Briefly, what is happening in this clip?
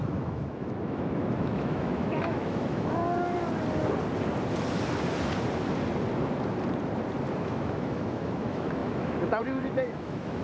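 Shallow lagoon water sloshing and splashing around a man wading in the sea.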